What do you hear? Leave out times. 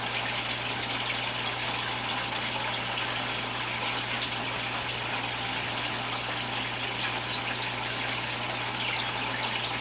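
Aquarium filter running: a steady trickle of water with a constant low pump hum.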